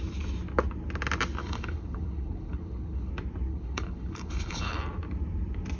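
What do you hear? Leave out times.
Thin clear plastic clamshell food pack being picked up and handled: sharp clicks and crackles of the plastic.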